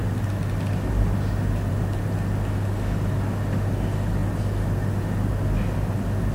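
Steady low hum with a faint even hiss beneath it: the background noise of the lecture recording, with no other sound.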